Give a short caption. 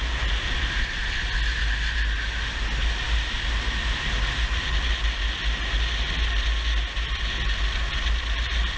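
Racing kart engine running hard at high revs, heard onboard, its pitch shifting up and down as the kart goes through corners and straights, over a heavy constant low rumble of wind and vibration on the microphone.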